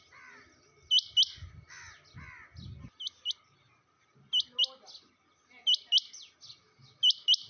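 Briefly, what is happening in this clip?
Male rain quail calling.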